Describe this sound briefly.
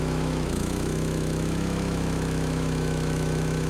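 Champion 3400 dual-fuel inverter generator engine running steadily with eco mode off.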